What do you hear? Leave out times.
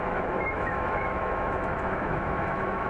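JR 205 series 3100 train running, heard from inside the motor car: MT61 traction motor and gear whine rising slowly in pitch as speed builds, over a steady rumble of wheels on rail.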